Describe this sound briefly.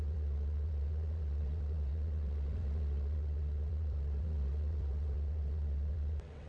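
Light aircraft's piston engine droning steadily in the cockpit on final approach.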